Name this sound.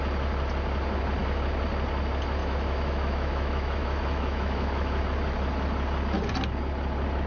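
truck engine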